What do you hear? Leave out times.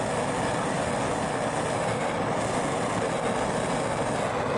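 Handheld propane torch burning steadily while scorching a wooden hatchet handle.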